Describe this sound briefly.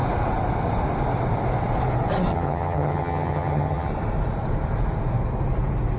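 Road noise inside a moving car's cabin: tyres on the road and the engine running steadily at cruising speed.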